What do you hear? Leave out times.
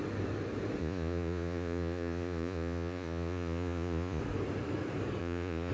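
Clipsal Airflow wall exhaust fan running steadily: an even rush of air from the blades over a low motor hum.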